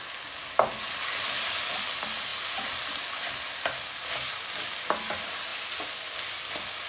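Diced onions sizzling in hot vegetable oil in a metal pan, stirred with a wooden spoon. The spoon knocks against the pan a few times, loudest about half a second in.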